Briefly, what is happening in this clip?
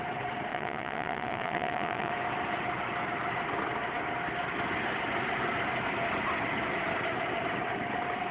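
Small go-kart engine running at speed with a steady, held pitch.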